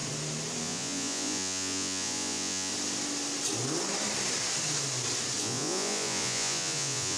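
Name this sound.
car engine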